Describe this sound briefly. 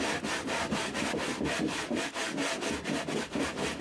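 Quick, even back-and-forth strokes of a small hand tool over a spruce cello top, a steady dry rubbing.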